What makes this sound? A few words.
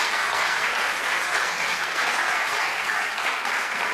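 audience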